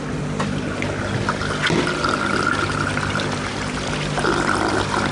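Water trickling and pouring inside a DIY barrel aquarium filter packed with K1 moving-bed media, over a steady low hum. A single sharp knock comes a little over one and a half seconds in.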